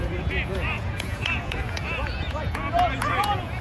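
Spectators' voices calling and cheering at a distance across a youth soccer field, over a steady low rumble. A few sharp clicks or taps sound about one and a half seconds in and again around three seconds.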